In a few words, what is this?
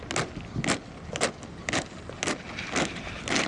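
marching boots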